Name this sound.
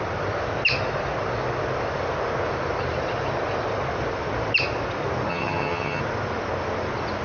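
marmot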